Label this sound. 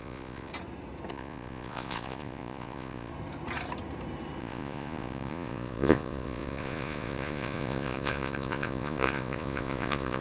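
heavy equipment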